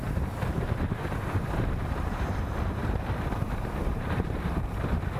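Wind buffeting the microphone on a moving motorcycle, a steady low rumble, with the motorcycle's engine and road noise beneath it.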